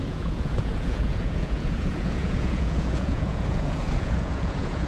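Wind buffeting the microphone outdoors: a steady low rumble that rises and falls unevenly, with no other distinct sound standing out.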